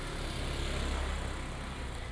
Minquan Market, Changhua City - Walking in the market
Walking in the market, Traffic sound, A variety of vendors
19 January, 09:10